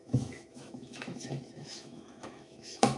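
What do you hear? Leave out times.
A deck of tarot cards being handled and shuffled softly.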